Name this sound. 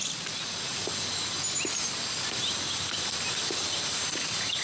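footsteps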